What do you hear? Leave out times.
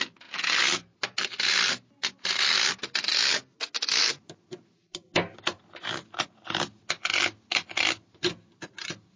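Magnetic balls clicking and rattling against each other as they are snapped together and shuffled by hand.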